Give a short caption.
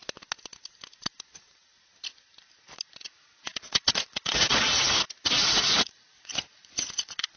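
Metal tool work on the van's rear frame: short, irregular bursts of scraping with many sharp clicks and taps between them.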